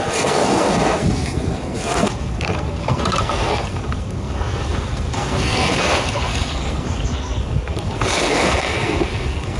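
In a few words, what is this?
water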